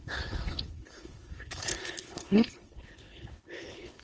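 A woman breathing hard close to the phone microphone, winded from walking uphill behind a pulling dog, with a brief knock about halfway and a short murmured "mm".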